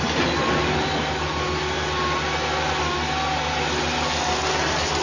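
Cat hydraulic excavator's diesel engine running steadily, with a few thin steady tones above the engine note.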